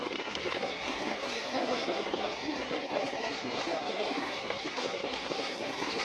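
Passenger train running along the track, heard from an open carriage window: a steady rolling rush of wheels on the rails with occasional faint clicks.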